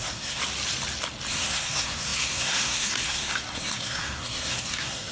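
Close-up wet chewing and mouth sounds with many small clicks and smacks, as a cooked whole octopus is bitten and eaten.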